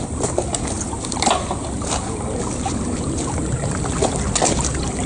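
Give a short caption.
A small, clear stream trickling and gurgling, with a few sharp clicks scattered through.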